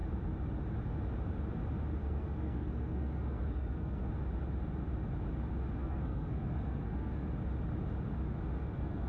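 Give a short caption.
Steady cabin noise inside a Bombardier CS100 airliner on final approach: its Pratt & Whitney PW1500G geared turbofan engines and the rushing airflow as one unbroken roar, heaviest in a deep low rumble, with no change in level.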